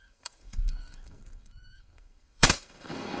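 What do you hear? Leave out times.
A run of short, honking bird-like calls.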